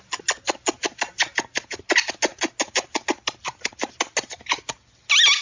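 A fast, even run of small clicking smacks, about six a second, from a parrot's beak working at a man's lips as they kiss. Then comes one short, loud parrot squawk near the end.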